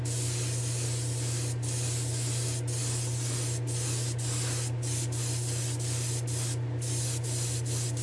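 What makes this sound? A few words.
airbrush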